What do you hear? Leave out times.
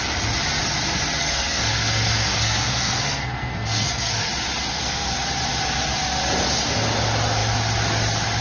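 Gravity-feed compressed-air paint spray gun hissing as it sprays.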